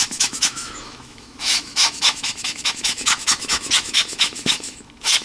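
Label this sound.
air blower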